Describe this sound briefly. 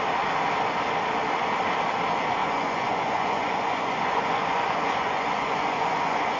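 Small box forge's gas burner running steadily, an even rushing roar, while a steel knife blade heats in it toward quench temperature.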